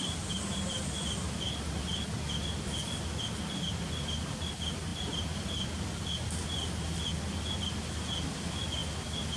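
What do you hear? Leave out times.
Outdoor insect chorus.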